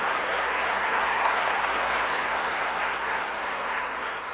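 Audience applauding after a live flamenco piece, fading away near the end.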